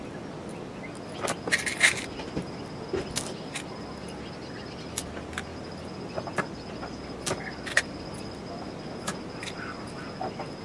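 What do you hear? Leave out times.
Small clicks and taps of metal cartridge shells and lead pellets being handled and set down while pellets are loaded into the shells.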